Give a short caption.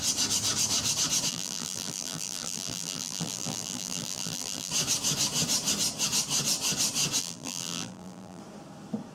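A coated knife blade is stroked rapidly back and forth on a wet 220-grit green carbide water stone, grinding in on its bevel with a steady, even run of rasping strokes.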